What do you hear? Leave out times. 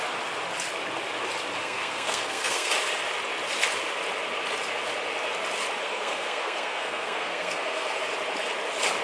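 Steady rush of water along the hull of a boat under way, with a few scattered sharp clicks.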